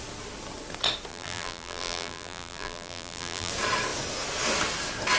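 White porcelain teapot being handled: one sharp clink of the lid about half a second in, with soft rubbing and a few lighter clicks around it.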